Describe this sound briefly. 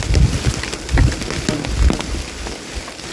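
Bicycle tyres rolling over dry fallen leaves, a continuous crackling and crunching with many sharp clicks and knocks as the bike jolts over the rough forest floor.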